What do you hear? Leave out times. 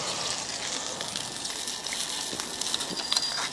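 A steady rushing, watery hiss with a couple of brief high bird chirps.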